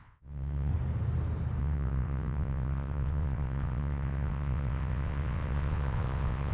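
Steady low hum of an electric motor on a bass boat. It starts abruptly just under half a second in and holds constant.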